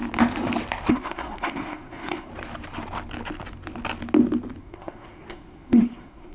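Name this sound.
food packaging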